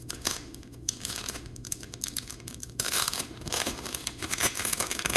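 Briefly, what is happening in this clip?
Plastic wrapper of an Upper Deck MVP Hockey card pack being torn open and crinkled by hand.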